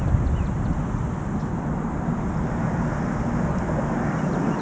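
Low, steady rumble of wind noise on an action camera's microphone over open water, louder in the first second and then settling.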